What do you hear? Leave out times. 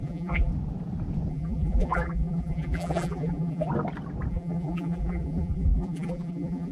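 Water lapping and gurgling faintly, with scattered light clicks and taps at irregular moments over a steady low hum.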